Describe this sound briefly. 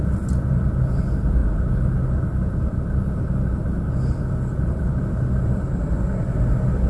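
Steady low rumble of a car's idling engine, heard inside the cabin of the stopped car, with traffic passing outside.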